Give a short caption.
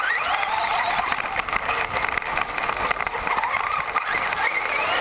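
Onboard sound of a Traxxas Stampede 4x4 VXL's Velineon brushless motor and gears whining, rising and falling in pitch as the RC truck speeds up and slows, over a steady rush of tyre and ground noise. Heard from a camera mounted on the truck itself.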